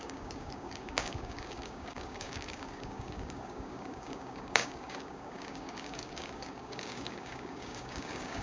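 Clear plastic packaging bag crinkling and rustling as hands pull and smooth it to open it, with a few sharper crackles, the loudest about five seconds in.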